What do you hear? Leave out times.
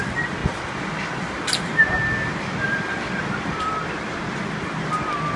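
Downtown street ambience: a steady low hum of traffic and city machinery, with someone whistling a tune in short, thin notes that step up and down in pitch on and off throughout. There are a couple of sharp clicks early on.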